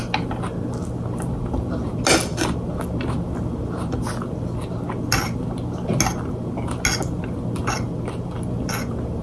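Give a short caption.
A person chewing pad thai noodles close to the microphone, with short wet clicks and smacks at irregular intervals.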